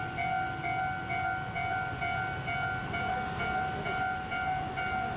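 Railway level-crossing warning bell ringing steadily at about two strokes a second, over a low rumble.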